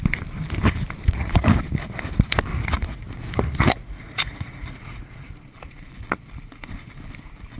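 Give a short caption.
Skis sliding and scraping over packed snow on a downhill run: a rough, continuous rushing hiss mixed with wind on the body-worn camera, rising and falling with the turns.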